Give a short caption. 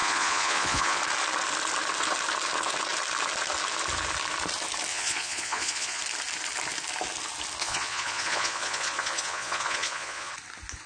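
A few scattered knocks and clicks.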